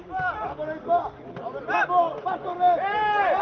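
Indistinct voices talking and calling out, with no clear words.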